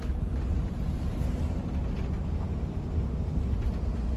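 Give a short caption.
Volvo B9TL double-decker bus's six-cylinder diesel and road noise, heard from the upper deck while under way: a steady low rumble with a faint hum that shifts slowly in pitch, and occasional light rattles and clicks.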